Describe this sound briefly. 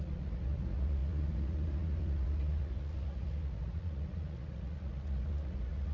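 Alexander Dennis Enviro400H City hybrid double-decker bus heard from inside the cabin while driving: a steady low rumble of drivetrain and road noise.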